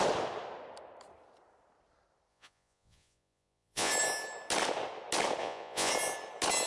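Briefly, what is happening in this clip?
Springfield Armory M1A Scout Squad .308 rifle: light clicks and clacks of a magazine being seated and the rifle readied.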